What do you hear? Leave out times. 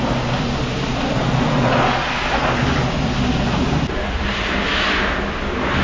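Water spraying and running from a dog-wash hose nozzle over a wet toy poodle and the tiled tub floor, over a steady low hum from the wash station's machinery.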